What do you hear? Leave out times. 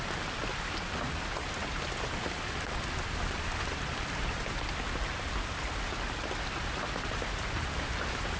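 Heavy rain falling steadily on a canvas tent, with scattered drop ticks over a continuous low rumble of deep, distant thunder.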